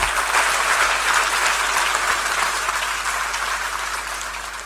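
Audience applauding, strongest in the first couple of seconds and easing slightly after.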